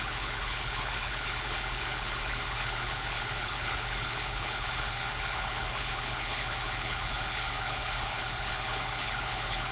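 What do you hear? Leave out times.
Steady hiss with a low hum and a faint steady tone, unchanging and without any distinct events: background noise under silent film footage.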